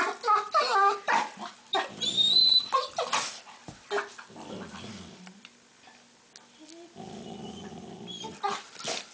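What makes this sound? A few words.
dog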